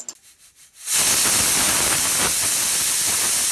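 Pressure cooker whistle going off: steam venting past the weight in a steady hiss that starts about a second in. It is the sign that the cooker has reached full pressure, one of the whistles counted to time the cooking.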